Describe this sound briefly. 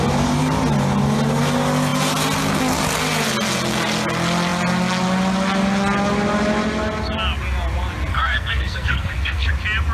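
Drag-racing gasser cars' engines: idling at the starting line.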